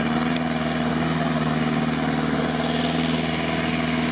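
Off-road SUV's engine running at steady revs as it crawls through a muddy stream, its note holding level without rising or falling.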